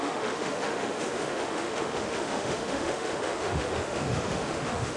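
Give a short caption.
Passenger trains running at speed side by side, heard from an open carriage window: steady running noise with wheels clicking over the rail joints and a steam hiss.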